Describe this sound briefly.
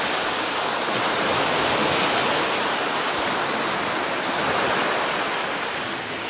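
Ocean waves washing onto the beach.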